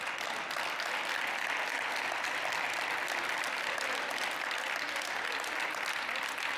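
Congregation applauding: many hands clapping at a steady level.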